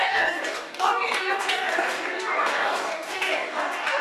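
A group of small children clapping in uneven, overlapping claps, mixed with children's voices.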